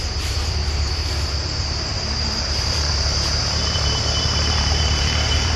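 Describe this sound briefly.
Steady high-pitched insect chorus over a low, steady rumble.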